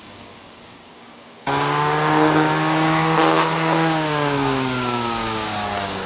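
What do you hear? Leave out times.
Vintage Black & Decker 8209 corded electric string trimmer's 4.3-amp motor running with a steady whine.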